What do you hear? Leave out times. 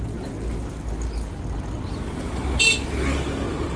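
Town street ambience.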